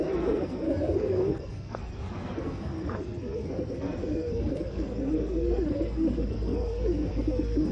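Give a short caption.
Pigeons cooing continuously in low, wavering, overlapping calls.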